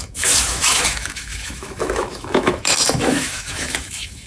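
Crinkling and rustling handling noises while tidying up spackling frosting, with louder bursts about half a second in and again about two and a half seconds in.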